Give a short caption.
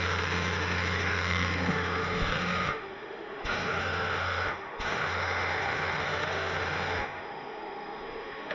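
Electric high-pressure washer's motor and plunger pump running with a steady hum.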